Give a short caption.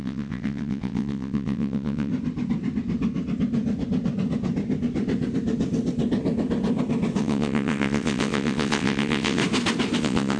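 Great Western Castle-class steam locomotive running at speed under heavy steam.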